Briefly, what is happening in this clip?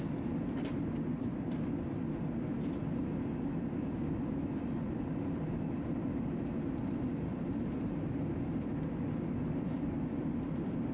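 Steady roar inside the cabin of an Airbus A380 climbing after takeoff: engine and airflow noise heard through the fuselage, deep and even, with no change in pitch or level.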